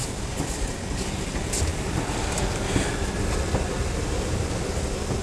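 Hyundai S Series escalator running: a steady mechanical rumble from the moving steps and drive, with a few light clicks.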